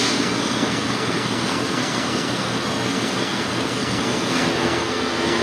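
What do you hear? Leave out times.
Steady drone of machinery running.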